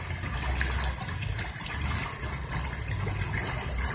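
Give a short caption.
Shallow creek babbling steadily over a small rocky riffle: an even trickling and splashing of running water.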